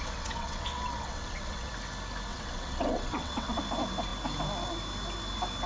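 Chickens clucking quietly, a little louder about three seconds in.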